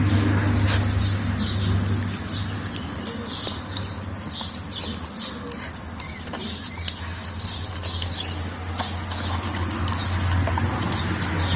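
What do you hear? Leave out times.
Doberman pinscher eating a wet mix of rice and meat from a stainless steel bowl: steady chewing and gulping with many small clicks. A low hum underneath swells and fades.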